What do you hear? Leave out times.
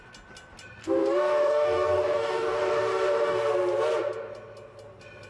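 Steam locomotive approaching.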